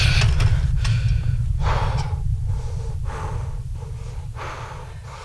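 Low earthquake rumble, fading out gradually, with a man breathing hard in about five quick gasps over its second half.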